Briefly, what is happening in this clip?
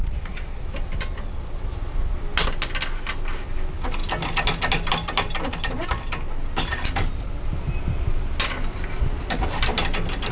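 Metal clicks, knocks and clatter of a Bajaj CT100 crankshaft and connecting rod being handled and set up in a hydraulic shop press.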